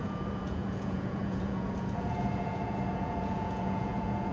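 Steady hum and air-conditioning noise from an E5-series shinkansen standing at the platform. About one and a half seconds in, a pair of steady, slightly warbling tones comes in over the hum.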